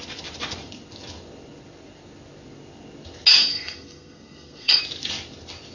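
Footed glass dessert cups being set down and clinking with a short ring: one sharp clink about halfway through, then a softer one a second and a half later with a couple of small taps, after faint rustling at the start.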